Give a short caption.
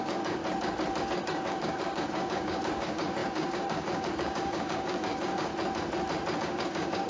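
Computerized single-needle embroidery machine stitching a test design: a steady, fast needle rhythm with the hoop carriage stepping the fabric, running smoothly.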